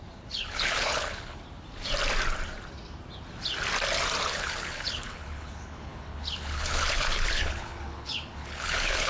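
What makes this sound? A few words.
water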